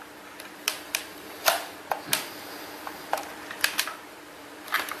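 Scattered light clicks and taps from handling a Mauser SR Pro airsoft sniper rifle: hands shifting on the rifle body, about ten separate clicks spread unevenly over a few seconds.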